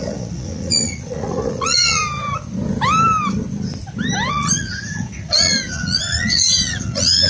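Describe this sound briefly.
A litter of very young kittens mewing.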